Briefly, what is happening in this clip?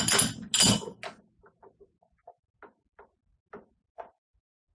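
A metal ring blank clinking against the jaws of a lathe's three-jaw chuck, with scraping and rasping as it is seated and clamped.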